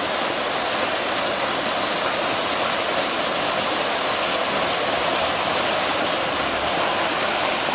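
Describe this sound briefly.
Water pouring over a rock waterfall into a pond, a steady, unbroken rush.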